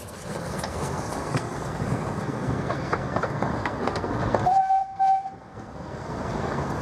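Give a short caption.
Miniature-gauge steam locomotive passing with its train.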